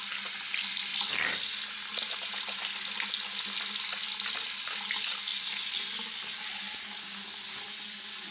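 Tap running steadily into a sink, an even rush of water.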